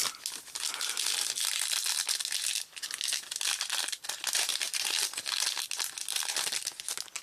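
Foil wrapper of a 2023 Illusions football trading-card pack being torn open and crinkled by hand: a dense crackle, with a short pause about two and a half seconds in.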